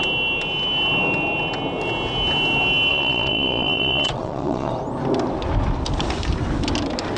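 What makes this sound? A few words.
golf cart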